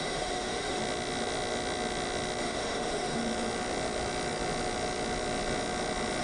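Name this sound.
hum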